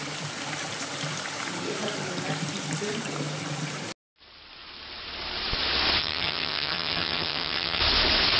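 Water trickling steadily over a stone-sphere ball fountain. After a short break it is followed by a much louder, steady rush and splash of water spilling over a polished granite ball fountain and its granite block, which fades in and grows louder about five and a half seconds in.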